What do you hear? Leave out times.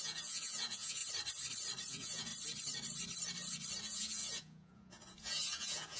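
Steel jungle-knife blade being honed on a wet sharpening stone held in a bench vise: quick, even back-and-forth scraping strokes.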